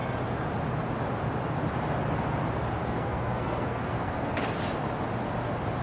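Steady outdoor background noise: a constant low rumble and hum with hiss over it, of the kind that distant road traffic makes. There is a brief scuff or click about four and a half seconds in.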